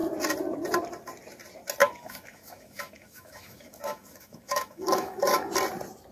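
Alabai puppies eating and licking from metal bowls: the bowls clink, knock and scrape across the bare floor as a pup pushes one along with its muzzle, with a longer scraping stretch at the start and again about four and a half seconds in.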